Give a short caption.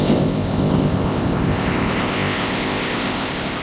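Ocean surf.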